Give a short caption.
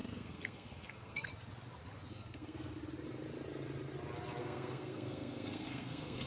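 Road traffic passing: vehicle engines droning, swelling and fading.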